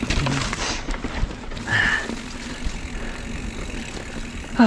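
Specialized Levo SL e-mountain bike riding over a rough, muddy trail: irregular rattling and knocking from the tyres and bike, and from about two seconds in a steady hum from the electric assist motor. Near the end comes a short grunt that falls in pitch.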